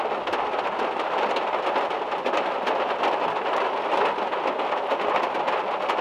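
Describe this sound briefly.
Heavy rain falling steadily on a VW Beetle's metal roof and windows, an even patter that does not let up.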